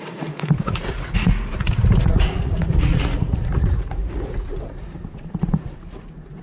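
Footsteps going down brick-and-concrete stairs: irregular thuds and scuffs, densest over the first few seconds, with a low rumble of the wearer's movement on the body-worn camera, then a few scattered steps and knocks.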